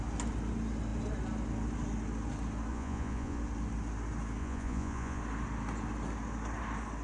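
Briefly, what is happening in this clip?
Steady outdoor background of a low rumble with faint, indistinct voices and no clear single event.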